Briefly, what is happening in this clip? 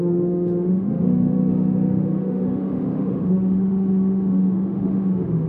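A car's engine and road noise heard inside the cabin: a steady hum whose pitch shifts up and down a few times.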